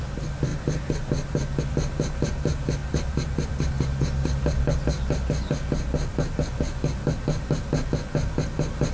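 Coloured pencil scratching on paper in quick, short, light strokes, about five a second, as fur lines are hatched in.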